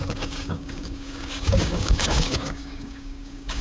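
Scattered rustles and soft knocks of newspaper bedding and handling as a reticulated python is lifted off her egg clutch, with a faint steady hum underneath; the strongest strokes come about halfway through.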